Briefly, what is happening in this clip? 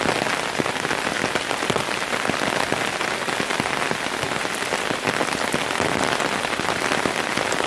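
Heavy downpour: a steady dense hiss of rain with many individual drops striking sharply close by.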